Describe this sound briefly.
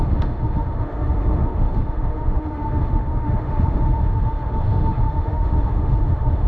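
Wind buffeting the microphone over the rumble of bicycle tyres on a rough paved path.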